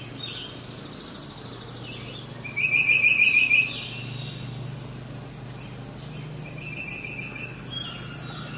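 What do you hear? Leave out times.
Wild birds calling.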